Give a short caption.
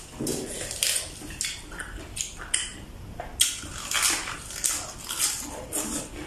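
Close-up eating sounds: crisp lettuce crunching and wet chewing of steamed scallop, with many short crackles and smacks from bites.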